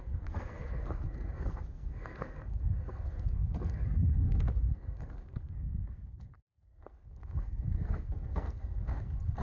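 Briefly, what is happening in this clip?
Footsteps of a hiker walking steadily on a dirt and rocky mountain trail, under a low rumble that swells at times.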